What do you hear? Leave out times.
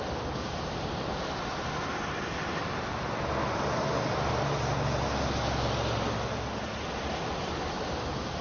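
Outdoor road traffic.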